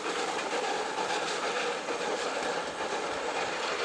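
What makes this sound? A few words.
steam locomotive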